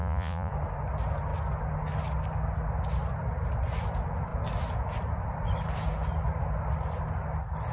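Footsteps on a path covered in dry fallen leaves, about one or two a second, over a steady outdoor background noise.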